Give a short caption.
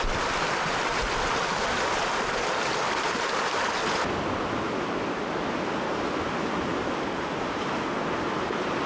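Steady rush of a swollen, fast-flowing river.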